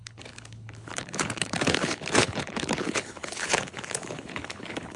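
Thin plastic bag crinkling as it is handled, a dense irregular crackle that grows louder in the middle.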